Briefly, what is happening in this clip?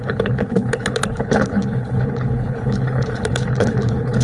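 Bicycle riding along a snow-covered trail: a steady rolling noise from the tyres and bike, with frequent rattles and clicks.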